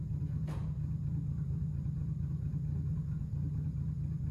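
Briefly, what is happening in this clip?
Nissan Skyline R32's RB25 straight-six idling steadily through a 4-inch exhaust, running super rich with low compression.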